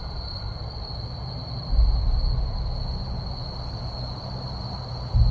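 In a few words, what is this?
drone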